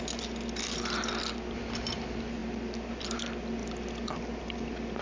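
Wet mouth sounds of gum being chewed close to the microphone, with a few small clicks of hard plastic puzzle pieces being sorted on a table, over a low steady hum.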